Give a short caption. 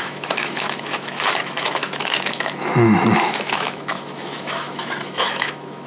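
Thick cardboard knife box being opened by hand: the sleeve and inner tray scraping and rubbing, with light taps, clicks and packaging rustle.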